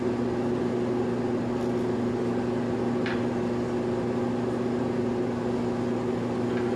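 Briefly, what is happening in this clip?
Steady low electrical hum and room noise.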